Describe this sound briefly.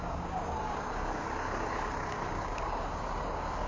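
Steady traffic noise from a line of idling trucks and buses.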